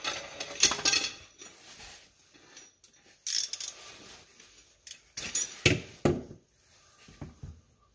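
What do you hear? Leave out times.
Irregular metal clinks and clanks as tools and hardware are handled during work on a car's transmission from underneath.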